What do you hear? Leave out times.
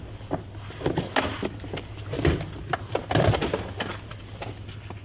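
Handling noises at a scooter: a run of irregular clicks and knocks with rustling as hands work at the handlebar and its padded handlebar mitt.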